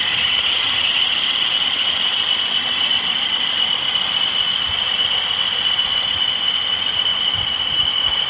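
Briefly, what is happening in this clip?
DCC sound-fitted model diesel locomotives running, their sound decoders giving a steady high-pitched whistle.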